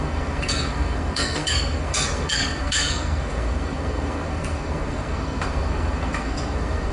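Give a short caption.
Cutlery clinking and scraping on plates during a meal.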